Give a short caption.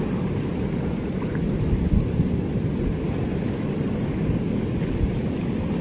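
Floodwater rushing steadily through a weir's sluice gate: a continuous low rushing noise.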